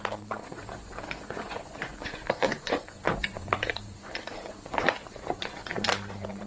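A spoon stirring and scraping inside a Back Country Cuisine freeze-dried meal pouch of rehydrating roast beef and vegetables. It makes irregular wet scrapes, clicks and crinkles of the pouch as the spoon works into the corners.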